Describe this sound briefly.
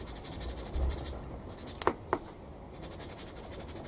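Light, fast scraping of a hand tool along a plastic scale-model gun barrel as its moulding seam line is cleaned off. Handling bumps and a few sharp clicks sound.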